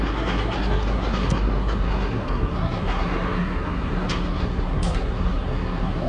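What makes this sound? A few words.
roller coaster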